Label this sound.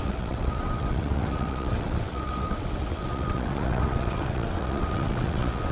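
backup alarm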